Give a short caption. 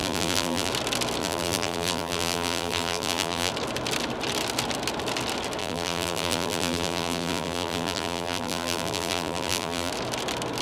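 Rain pattering steadily on the windshield and body of a moving BMW 320d, heard from inside the cabin as a dense hiss of drop ticks. A faint steady hum from the car's tyres on the wet road and its diesel engine runs underneath.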